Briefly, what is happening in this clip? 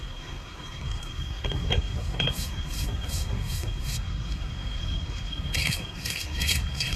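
Stone roller grinding spice paste on a flat stone grinding slab: a scraping roll of stone on stone with irregular clicks and knocks, which come faster later on.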